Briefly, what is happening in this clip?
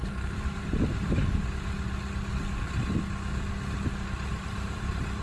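Powertrac Euro 55 tractor's diesel engine running as the tractor creeps over rough dirt.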